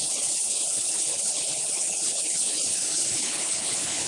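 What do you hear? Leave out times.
CNC router cutting a circular groove into pink foam board, heard as a steady hiss.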